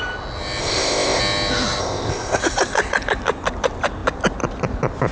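A faint electric buzz, then a fast, even series of sharp clicks, about six a second.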